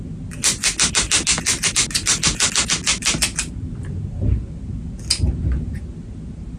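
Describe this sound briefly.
Scissors snipping vine runners into short cuttings.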